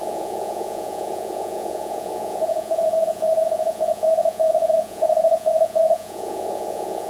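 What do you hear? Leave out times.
Morse code (CW) from the A82X station heard through an HF transceiver on 10 m: a steady beeping tone keyed in dots and dashes over a hiss of band noise narrowed by the receiver's filter.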